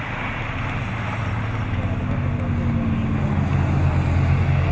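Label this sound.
motorcycle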